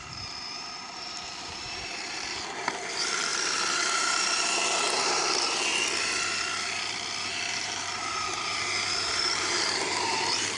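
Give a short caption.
1/10-scale electric RC drift car's motor and drivetrain whining, the pitch rising and falling with bursts of throttle as it drifts, over the hiss of its tyres sliding on asphalt.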